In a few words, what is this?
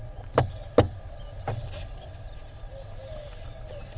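owl chicks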